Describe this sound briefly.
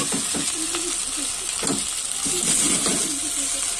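Vegetable noodles sizzling in a hot iron kadai as they are tossed and stirred, with a metal spatula repeatedly scraping and knocking against the pan.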